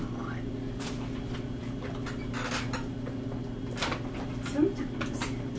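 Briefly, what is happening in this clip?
Scattered short clicks, knocks and rustles of a person straining to pull herself up from the floor into a wheelchair, over a steady low hum.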